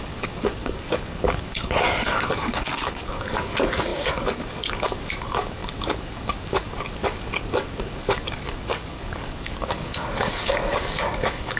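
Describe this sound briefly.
Close-miked chewing of food: wet crunches and mouth clicks, many small sharp sounds in an irregular stream.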